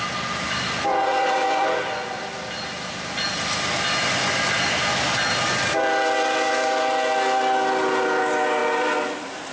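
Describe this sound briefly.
Norfolk Southern freight train's locomotive horn blowing two long chord blasts.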